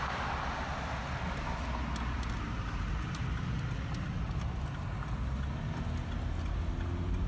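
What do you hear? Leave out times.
Car driving along a road: steady engine and road rumble.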